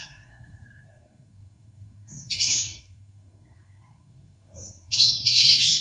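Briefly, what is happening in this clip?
Budgerigar calls from inside a clay nest pot.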